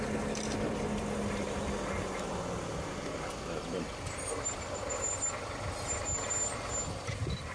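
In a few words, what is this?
outdoor ambience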